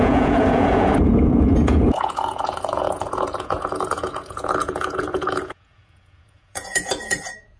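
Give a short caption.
Tea being made in a ceramic mug.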